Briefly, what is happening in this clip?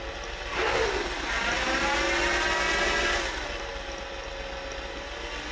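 Apple Xserve server's cooling fans spinning up at power-on.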